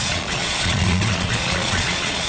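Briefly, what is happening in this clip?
Air-over-hydraulic motor of a drum dumper running steadily, a broad hiss with a low rumble beneath, as it lowers a clamped steel drum.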